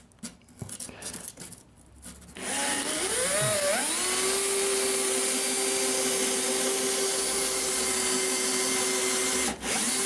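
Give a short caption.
Cordless drill boring a long bit through polystyrene floor insulation.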